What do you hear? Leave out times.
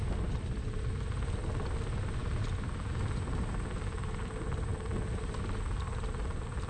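A vehicle's steady low rumble, with a thin steady hum over it.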